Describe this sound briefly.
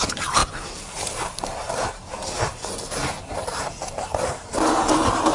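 Bites into a handful of powdery freezer frost, crunching and crackling repeatedly.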